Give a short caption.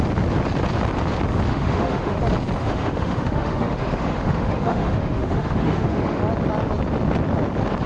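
Steady wind rush on the microphone of a Yamaha Sniper 155 motorcycle riding at speed, with its engine and road noise underneath.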